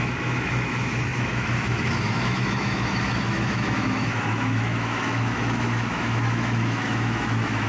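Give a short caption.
Diesel engines of New Holland tractors running steadily while the tractors, hitched in a chain, pull a trailer stuck in mud.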